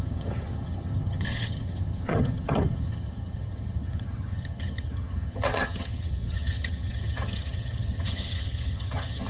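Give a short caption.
Meat and vegetables sizzling on the wire grill of a small charcoal BBQ stove, with chopsticks turning the pieces.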